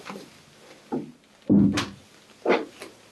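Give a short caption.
A series of about seven separate wooden knocks and thuds from objects being handled and set down on a wooden workbench.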